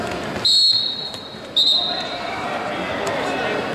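A sports whistle blown twice over the chatter of a gymnasium: a sharp, piercing blast of about a second, then a short second blast.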